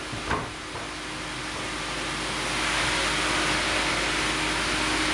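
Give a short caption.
Sawmill band-saw headrig and log carriage running with a steady hum.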